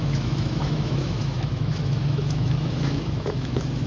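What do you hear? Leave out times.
A steady low engine drone, with a few faint taps over it.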